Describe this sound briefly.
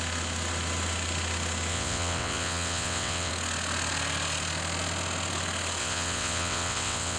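RF-System HSF 65 hydraulic high-speed stump grinder on an excavator, its spinning cutter wheel milling steadily into a tree stump, with a steady low engine drone underneath.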